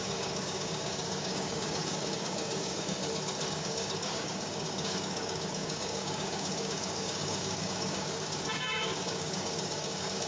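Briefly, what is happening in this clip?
Compressed-air paint spray gun hissing steadily as paint is sprayed onto a motorcycle fuel tank, with a steady motor hum underneath.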